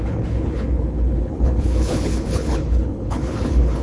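Steady low room hum, with faint rustling of a fabric blanket as it is spread and smoothed over a bed.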